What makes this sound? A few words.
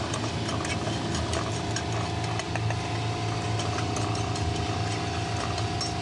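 spatula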